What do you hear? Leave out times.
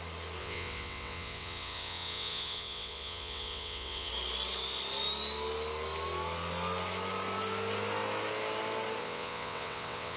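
Traxxas 2200kv brushless RC motors spinning up a 50-disc Tesla turbine runner: a few stuttering cogging clicks at startup.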